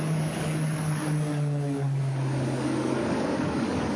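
Twin-engine propeller airplane passing low and close, its engines droning. The engine tone drops in pitch about two seconds in and fades out a little later, over a steady rushing noise.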